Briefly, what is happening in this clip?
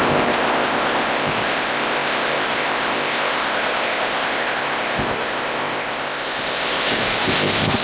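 Steady wind and rain outdoors, an even hiss with no distinct events.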